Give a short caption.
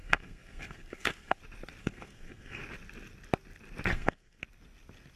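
Skis sliding and turning through soft snow, a continuous hiss that swells and fades with the turns, broken by frequent sharp clicks and knocks.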